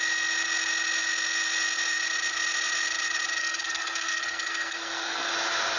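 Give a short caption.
Plunge router running steadily at high speed while freehand-routing a shallow slot in wood, with two brief dips in the motor's note.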